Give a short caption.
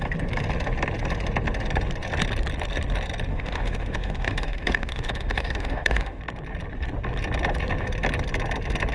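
Steady rushing noise of a Hobie Cat 16 catamaran sailing fast, mostly wind buffeting the microphone.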